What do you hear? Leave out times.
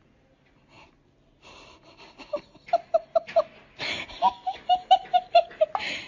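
A person laughing.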